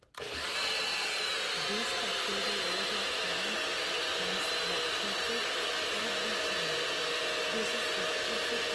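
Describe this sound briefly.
A few light clicks as the blender cup is seated on its base.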